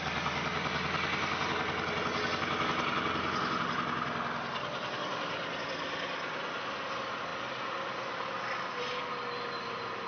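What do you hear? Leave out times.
Scania V8 diesel truck engine with a straight-piped exhaust, heard from inside the cab. It runs strongly under load.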